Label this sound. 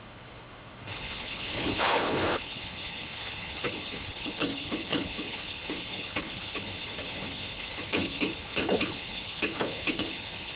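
gas burner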